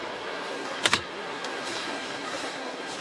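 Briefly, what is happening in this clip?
Footsteps on pebbles and camping gear being handled, with about a dozen sharp clicks and knocks scattered throughout, over a steady rushing background noise.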